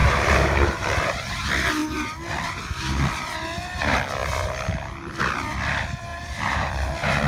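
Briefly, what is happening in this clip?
Electric MSH Prôtos Max V2 RC helicopter flying hard 3D aerobatics: the rotor blades and motor whine keep rising and falling in pitch as it flips and passes, with a low rumble coming and going underneath.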